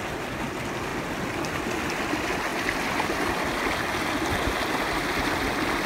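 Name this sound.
stream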